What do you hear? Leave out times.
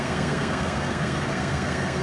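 Steady hiss and hum of stovetop cooking: a wok of stir-fry sizzling on an induction hob beside a covered pot at a boil.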